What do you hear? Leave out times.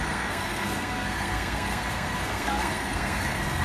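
Large bakery spiral dough mixer running, its motor and kneading hook giving a steady hum and whine as it mixes a bowl of flour and water for taftoon dough.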